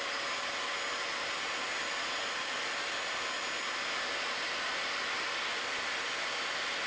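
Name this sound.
carpet washer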